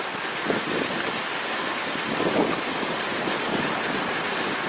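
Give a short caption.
Steady outdoor background noise, with brief, indistinct voices of players calling out on the training field a few times.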